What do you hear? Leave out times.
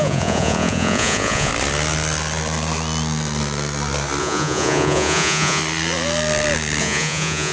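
KTM dirt bike engine revving.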